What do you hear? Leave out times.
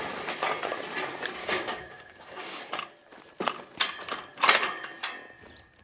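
Rattling and metallic clinking of horse tack being handled close to the microphone.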